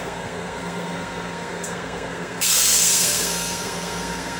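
LIRR M7 railcar toilet finishing its flush cycle: a brief click, then about two and a half seconds in a loud hissing spray into the stainless bowl that fades away, over the steady hum of the train car.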